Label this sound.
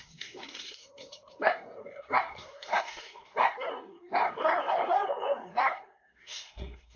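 dog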